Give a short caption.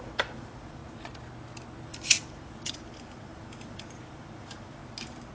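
Sharp metallic clacks as hard-drive magnet pieces and hand tools are handled and set down on a plastic cutting board.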